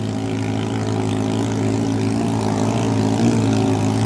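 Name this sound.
boat engine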